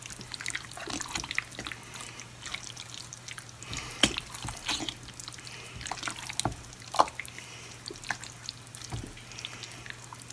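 Wooden spatula stirring thick ground-meat and melted-cheese dip in a slow cooker crock: soft wet squelching with irregular clicks and taps of the spatula against the pot, over a faint steady hum.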